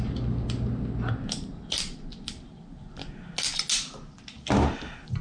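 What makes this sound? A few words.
wire stripper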